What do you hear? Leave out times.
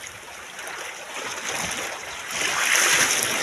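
Sea waves washing against a rocky shore.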